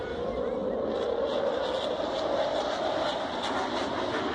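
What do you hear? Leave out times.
Engine noise of a JF-17 Thunder fighter jet passing overhead, a steady, noisy rumble from its single turbofan, with crowd voices mixed in.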